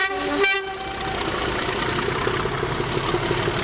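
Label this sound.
diesel locomotive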